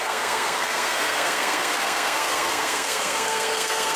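Passenger coaches of a train rolling past at close range: steady wheel-on-rail noise, with a faint whine joining in during the second half.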